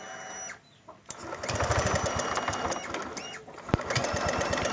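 Honda Vario scooter engine started and running with a fast, rattling "keracak keracak" clatter from the cam chain, a sign of a slack cam chain whose tensioner needs replacing. The clatter starts about one and a half seconds in and dips briefly about a second before the end.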